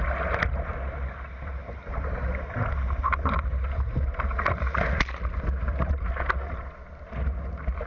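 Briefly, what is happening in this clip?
Water rushing and splashing against the hull of a surfski paddled through breaking surf, heard from a camera on its bow, with a steady low wind rumble on the microphone and sharp splashes throughout.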